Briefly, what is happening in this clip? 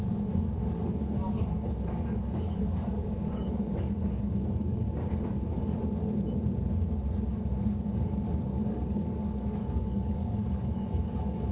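Electric train running along the track, heard from inside the driver's cab: a steady low rumble with a faint steady whine over it.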